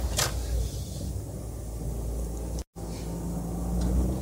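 Low, steady rumble of a car driving, heard from inside the cabin, with a few sharp clicks near the start. The sound cuts out completely for a moment about three seconds in.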